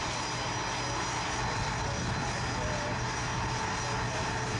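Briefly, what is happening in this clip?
Turbofan engines of a Bombardier CRJ regional jet at taxi power: a steady jet whine with high-pitched tones over a broad rush.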